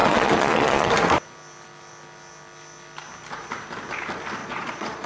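Applause from assembly members, cut off abruptly about one and a half seconds in. It is followed by a steady low electrical hum with faint room noise.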